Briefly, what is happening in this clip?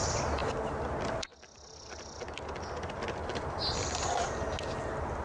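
Outdoor ambience with birds chirping.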